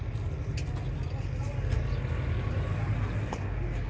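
Steady low rumble of a motor vehicle, with faint indistinct voices in the background.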